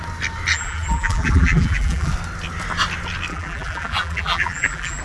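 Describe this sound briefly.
Ducks quacking, some in quick runs of calls, with a few thin high chirps from small birds over a steady low rumble.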